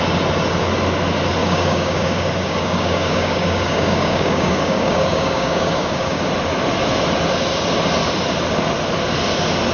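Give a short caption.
Airliner jet engines running at taxi power, a steady hum and whine.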